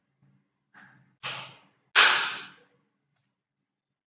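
A man breathing out heavily into a close microphone: three sighing exhales, starting about a second in, the last and loudest just after two seconds.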